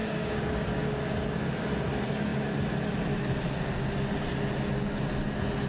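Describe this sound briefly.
Claas Jaguar 840 self-propelled forage harvester at work chopping standing maize and blowing the chopped silage into a trailer: a loud, steady machine noise with a constant whining hum over the engine's drone.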